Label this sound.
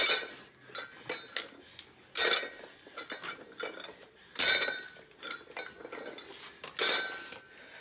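dumbbell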